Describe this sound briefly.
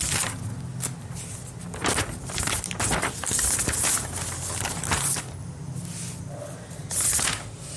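Scattered short clicks and rustles, irregular and sometimes in quick clusters, over a steady low hum.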